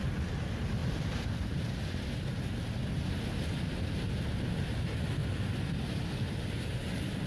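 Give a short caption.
Flash-flood debris flow of grey mud and rocks rushing down a gully, a loud, steady low rumble with wind noise on the microphone.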